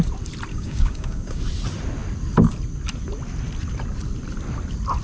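Wooden canoe moving on calm river water: a low steady wash of water along the hull with scattered small knocks, and one sharp knock about two and a half seconds in.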